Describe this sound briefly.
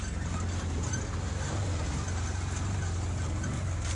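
Side-by-side UTV engine running steadily as the machine drives along a rough, muddy trail. The engine's low drone is heard from inside the cab, with a few scattered knocks and rattles.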